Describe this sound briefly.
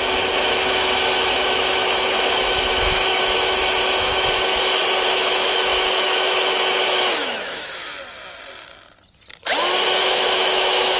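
Handheld cordless blower running at a steady high whine, held to a Chinese diesel heater's air intake pipe to push carbon out of its sooted-up exhaust.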